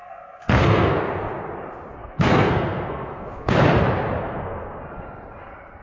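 Three shotgun shots, the second about a second and a half after the first and the third about a second and a quarter later, each followed by a long echo that dies away.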